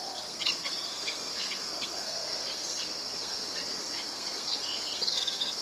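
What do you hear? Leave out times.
Steady high-pitched chorus of insects, with many short bird chirps scattered through it.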